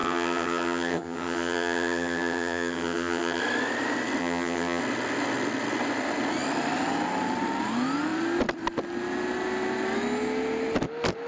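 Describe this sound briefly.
Onboard sound of a WLtoys K989 remote-control car driving fast: its small electric motor whines up and down in pitch over loud tyre and wind noise.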